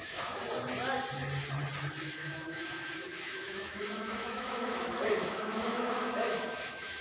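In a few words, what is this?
sandpaper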